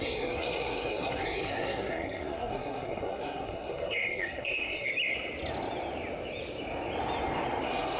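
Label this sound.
bird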